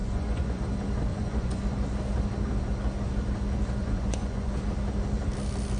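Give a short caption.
Steady low hum and rumble of laundromat washing machines running.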